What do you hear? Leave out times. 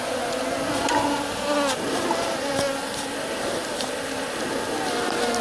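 Flying insects buzzing close to the microphone, a faint wavering hum that swells as they pass. A few sharp clicks cut in.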